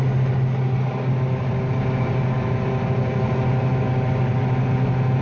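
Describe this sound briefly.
Combine harvester running steadily while harvesting alfalfa seed, heard from inside the cab: a loud, even machine drone with a strong low hum and a faint steady whine above it.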